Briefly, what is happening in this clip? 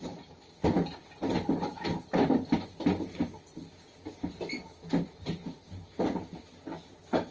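Irregular knocks and clatters, a dozen or so, as food packets and containers are handled and moved about inside a refrigerator during cleaning.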